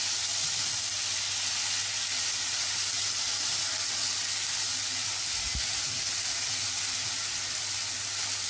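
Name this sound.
frying food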